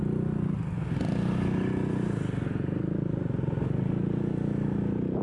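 Motor scooter engine running steadily while riding along, its note shifting slightly about half a second in.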